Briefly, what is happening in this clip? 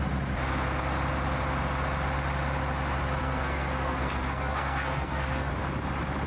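Diesel engine of a Mack log truck running steadily with a low, even drone.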